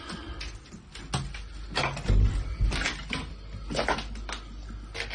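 Scattered knocks, clicks and clatter of movement and handling in a small room, with one heavy low thump about two seconds in.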